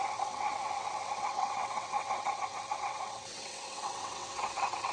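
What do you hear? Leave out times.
Vacuum cleaner running with a narrow tube attachment, sucking water out of a spark plug well. A steady motor whine runs under a rushing, slurping airflow that swells and fades as the tube moves in the port.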